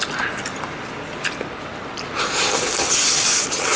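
A person slurping noodle soup from a small dish held at the lips. The slurp is a loud, hissing suck that starts about two and a half seconds in and is loudest near the end. Before it come a few light clicks and chewing sounds.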